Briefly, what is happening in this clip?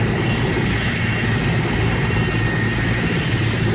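Mi-17-type military helicopters running close by, steady turbine and rotor noise with a high whine held throughout, as they hover and land.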